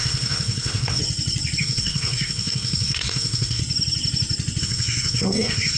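A steady high-pitched insect trill over a low, fast, even pulsing hum, with a few sharp clicks, the loudest about three seconds in.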